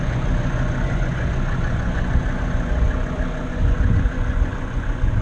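Mercedes-Benz 250GD's turbocharged 2.5-litre diesel engine idling steadily, already warm.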